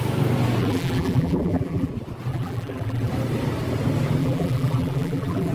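Traffic noise: a steady low hum of vehicle engines with a haze of road noise over it, dipping briefly about two seconds in.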